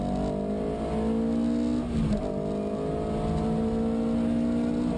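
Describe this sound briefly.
Opel Manta rally car's engine heard from inside the cabin at full attack: revs climb hard in each gear and drop sharply at every upshift.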